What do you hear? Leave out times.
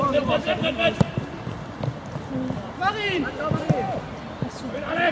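Distant, indistinct shouts and calls from football players and spectators across an outdoor pitch, with a couple of sharp knocks of the ball being kicked.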